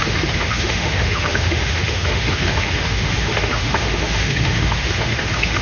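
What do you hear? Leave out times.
Steady trickling and splashing of a backyard koi pond's water features: a small waterfall over rocks and a fountain spout pouring into the pond.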